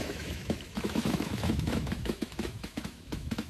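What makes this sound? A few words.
glass bottle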